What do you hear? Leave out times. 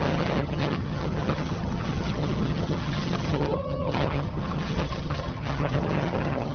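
Wind buffeting the microphone of a camera worn by a skier in motion, mixed with the skis scraping and chattering over chopped-up spring snow.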